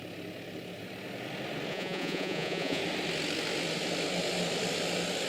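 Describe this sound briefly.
JCB 8085 midi excavator's diesel engine running steadily. It grows louder.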